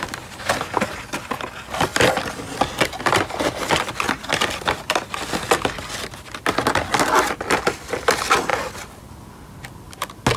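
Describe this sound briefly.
Hot Wheels blister packs being handled and shuffled: stiff plastic blisters crinkling and card backs sliding and tapping together, in irregular spells with short pauses.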